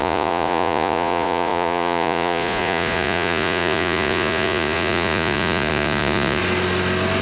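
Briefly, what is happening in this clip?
Motorboat engine running steadily.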